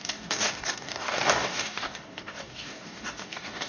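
Paper crinkling and rustling as a brown kraft-paper mailer is handled and opened, busiest in the first couple of seconds, then fainter.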